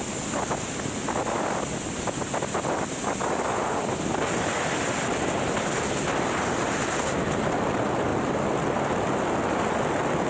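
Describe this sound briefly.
Steady rushing noise of wind on the microphone of a camera riding on a helicopter in flight, with the helicopter's running noise mixed in.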